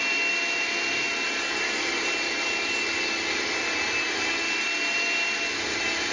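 Electric hand mixer running steadily, its beaters working a melted chocolate, butter and sugar mixture in a glass bowl; an even motor whine with a high steady tone.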